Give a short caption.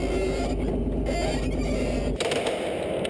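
A tank's engine running with a steady low rumble as the tank rolls over a car.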